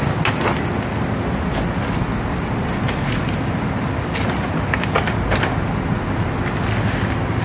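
A few light clicks and knocks of sticks of wood being set into a cinder block stove, the sharpest about half a second in and a couple more around five seconds in, over a steady high insect trill.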